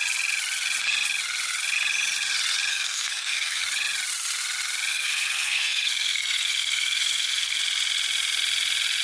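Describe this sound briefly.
Electric toothbrush running, a continuous high-pitched buzz whose pitch wavers and dips now and then.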